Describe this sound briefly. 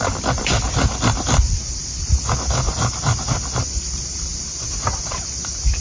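Onion being grated on a stainless-steel box grater.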